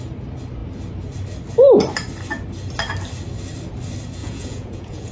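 Metal cutlery clinking and scraping against a glass cake dish, a few sharp clicks just after one and a half seconds in. Just before them comes a brief pleased vocal hum, the loudest sound, its pitch rising and then falling.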